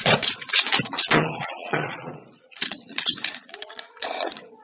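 Handling noise from a bent steel-wire pot stand being set onto a wooden log: a string of sharp clicks and knocks with scraping and rustling between them.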